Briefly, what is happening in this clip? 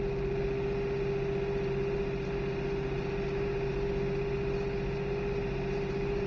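New Holland farm tractor's diesel engine running steadily during tillage, a constant drone with a steady whining tone over it and no change in speed.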